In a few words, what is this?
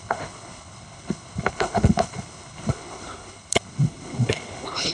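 clicks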